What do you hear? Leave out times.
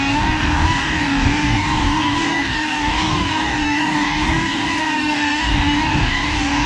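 GEPRC CineLog 35 cinewhoop's brushless motors and ducted propellers whining steadily in flight.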